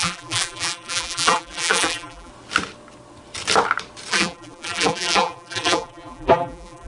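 Chef's knife slicing an onion on a cutting mat: quick knife strokes cutting through the onion and knocking on the mat, coming in irregular runs with short pauses between.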